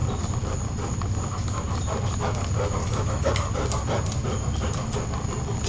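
Dog panting in quick, rhythmic breaths, starting about two seconds in, over a steady low hum.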